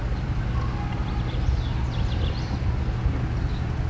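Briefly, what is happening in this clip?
Steady low background rumble.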